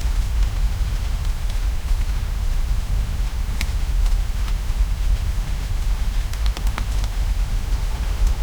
Königsheide, Berlin - forest ambience at the pond
3:00 drone, still raining, a siren in the distance
Deutschland, 23 May 2020